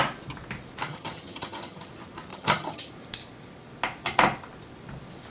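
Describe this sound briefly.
Irregular metallic clicks and clinks, some in quick clusters, of a screwdriver working the small screws out of the metal mounting bracket inside a Dell Inspiron 2320 all-in-one computer.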